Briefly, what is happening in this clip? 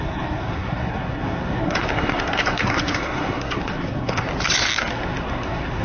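Scattered short clicks and brief rustling bursts over quiet room tone.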